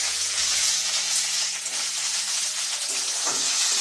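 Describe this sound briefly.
Ginger-cumin paste hitting hot oil in a steel karai and frying with the onion-garlic masala: a clink of the metal spatula.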